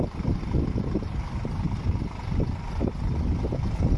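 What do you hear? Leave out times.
Scania R450 truck's 13-litre six-cylinder diesel idling steadily.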